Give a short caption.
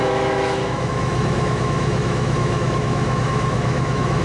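Locomotive air horn sounding the grade-crossing signal, heard from inside the cab: two long blasts, a short one.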